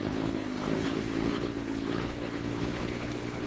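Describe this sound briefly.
Yamaha Cygnus X 125 scooter's single-cylinder four-stroke engine idling through its exhaust.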